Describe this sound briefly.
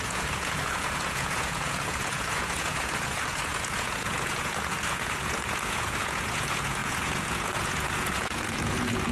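Pig legs sizzling faintly on a wire grill over charcoal, with scattered small crackles and pops.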